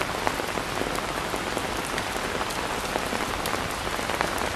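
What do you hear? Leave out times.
Steady rain falling and pattering on surfaces, with scattered individual drops ticking.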